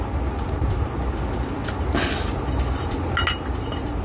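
Metal clinks and scraping as the two halves of a small fan motor's steel housing are pulled apart, with a few sharp clinks about three seconds in, over a steady low rumble.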